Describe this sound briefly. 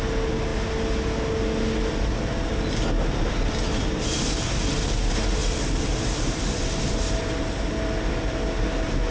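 Electric train running along the track, heard from the cab.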